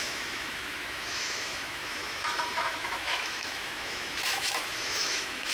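A little water poured into a cup of instant mashed potatoes, then a spoon stirring and clinking against the cup.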